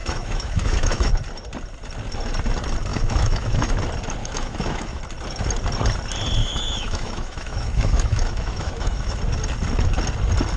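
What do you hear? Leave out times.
Foes Hydro 2 e-bike descending a rough dirt downhill trail at speed. Tyres rumble over dirt and rocks, the bike rattles and clatters over bumps, and wind buffets the camera microphone.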